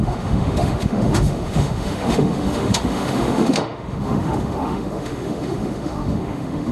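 Wind buffeting the microphone on an open boat at sea, over the wash of water, with a few sharp knocks in the first four seconds.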